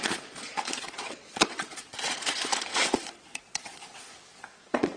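Cardboard packaging of a new rear wheel hub rustling and crinkling as it is unpacked by gloved hands, with several sharp clicks and knocks.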